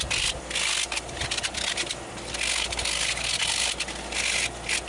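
220-grit sandpaper rubbed by hand over the edges of a metal lightsaber emitter, in quick, uneven strokes with short pauses between them. The sanding roughs up the edges to give the hilt a weathered, worn finish.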